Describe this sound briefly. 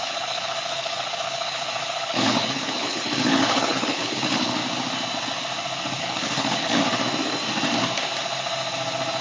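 Electric hand mixer running steadily, its beaters whipping thick egg-white marshmallow meringue in a metal pot.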